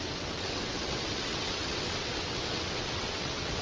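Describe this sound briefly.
Hurricane wind and heavy rain, a loud, steady rushing noise, with wind buffeting the microphone in a low, uneven rumble.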